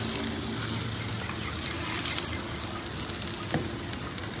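Cornmeal-dredged grit cakes sizzling in oil on a hot flat-top griddle, a steady low hiss with fine crackle and a couple of small clicks near the middle.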